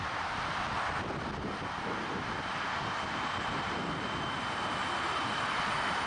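Siemens Nexas electric multiple-unit train approaching along the platform, a steady rushing noise. A high, steady whine from its traction equipment joins in about four and a half seconds in.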